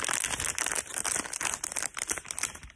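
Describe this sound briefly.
Plastic candy packaging being handled.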